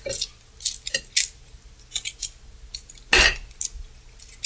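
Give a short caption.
Rough black opal pieces clicking and clinking together as they are handled.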